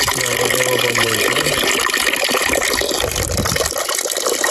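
Water running steadily in a continuous rushing flow, with a low held hum at a steady pitch for about a second near the start.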